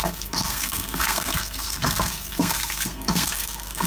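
Hands squeezing and rubbing seasoned raw chicken pieces in a stainless steel bowl: irregular wet squelching with short slaps of meat.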